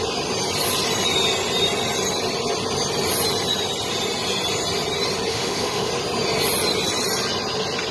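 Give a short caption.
Large circular saw running and ripping long wooden boards.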